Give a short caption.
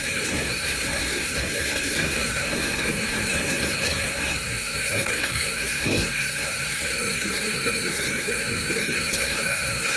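Tap water running steadily into a bathroom sink during toothbrushing.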